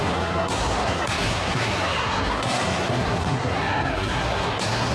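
Volleyballs being struck and hitting the floor in a warm-up drill: irregular sharp slaps, about one or two a second, in a large sports hall.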